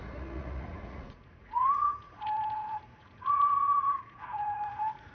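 A man whistling a slow tune of clear held notes, alternating between a higher and a lower pitch, the first sliding up into place. Four notes begin about one and a half seconds in, after a low background rumble cuts off.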